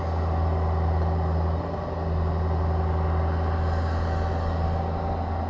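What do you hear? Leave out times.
Caterpillar 305.5E2 mini excavator's diesel engine running steadily under digging load.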